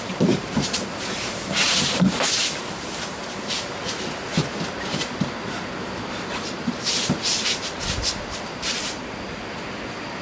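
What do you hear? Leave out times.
Bare feet stepping, sliding and thumping on a smooth dance floor during a dance, with rubbing swishes.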